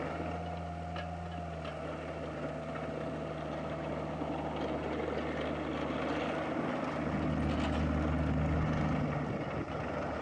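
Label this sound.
excavator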